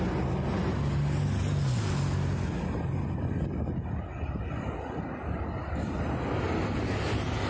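Steady roar of multi-lane highway traffic, cars and trucks passing. An engine note drops in pitch as a vehicle goes by about one and a half seconds in, and another vehicle swells past near the end.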